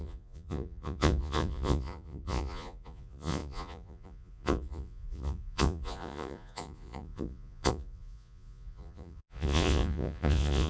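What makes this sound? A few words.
hand tool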